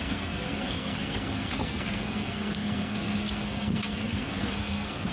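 Steady cabin hum inside a Boeing 717 airliner, with a constant low drone. The paper safety card is handled, giving a few light clicks and knocks, the loudest about three and a half seconds in.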